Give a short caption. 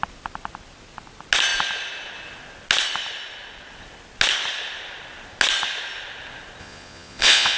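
Light clicks of a magazine being seated and the slide released.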